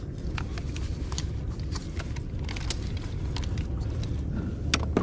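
Steady low rumble with scattered light clicks and taps as fishing line and tackle are handled in a kayak, more of them near the end.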